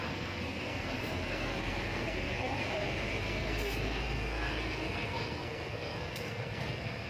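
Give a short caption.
Steady road-traffic and street noise, with no single distinct event.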